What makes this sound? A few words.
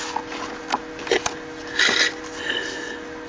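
sniffling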